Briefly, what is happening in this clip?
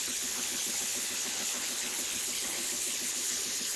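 Air plasma cutter torch cutting through the steel of a flattened oil drum: a steady hiss of compressed air and arc that runs on without a break.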